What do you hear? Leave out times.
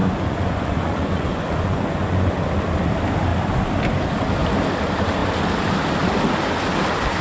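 Small mountain stream rushing steadily over rocks and gravel, with a low rumble of wind on the microphone.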